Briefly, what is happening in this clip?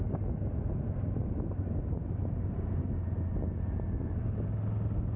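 Motorcycle engine running steadily at cruising speed.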